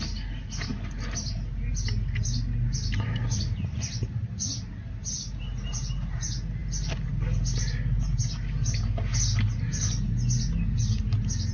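Indian robin nestlings in the nest giving thin, high begging cheeps, repeated evenly about two to three times a second, over a steady low hum.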